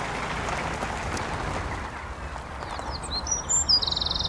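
A pickup truck towing a trailer pulls away over gravel, and the crunch of its tyres fades out about halfway through. Then a small songbird starts singing, with high chirps and quick trills.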